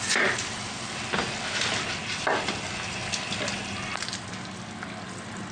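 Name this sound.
kitchen knife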